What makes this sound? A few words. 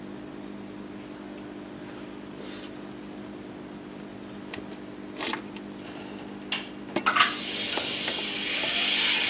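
camcorder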